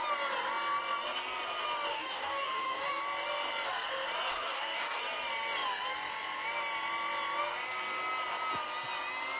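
DeWalt DCS570 20V cordless 7-1/4-inch circular saw with a thick-kerf blade cutting lengthwise along a wooden board. Its motor whine runs steadily under load, dipping briefly in pitch a few times as the blade bogs.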